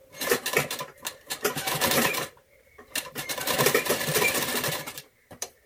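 Sewing machine stitching a seam in two short runs of about two seconds each, with a brief pause between them.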